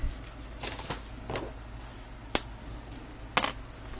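Art supplies handled on a desk: a dull bump at the start, then scattered light clicks and rustles, with one sharp click about two and a half seconds in.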